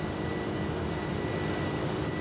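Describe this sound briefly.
Steady noise of a Boeing 747-400 jet airliner: an even roar with a thin, steady high whine over it.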